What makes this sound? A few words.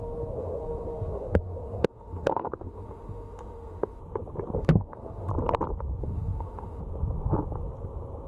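underwater noise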